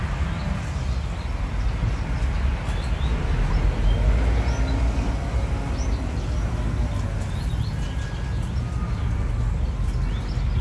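Outdoor park ambience: a steady low rumble with faint, scattered bird chirps above it.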